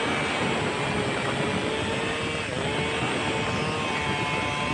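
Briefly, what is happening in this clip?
Stihl MS 382 two-stroke chainsaw running at full throttle while ripping lengthwise through a log. Its pitch dips briefly a few times under the load of the cut.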